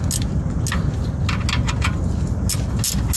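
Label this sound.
drain plug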